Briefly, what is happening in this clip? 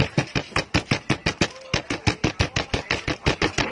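A drinking glass pounded rapidly and repeatedly on a packet of Cream-O sandwich cookies on a table, crushing them fine.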